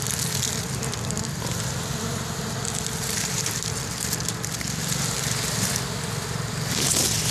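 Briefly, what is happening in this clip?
Dry leaves and twigs crackling and rustling close by as the brush is handled, over a steady low hum.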